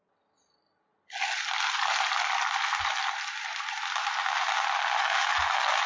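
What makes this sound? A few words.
frying food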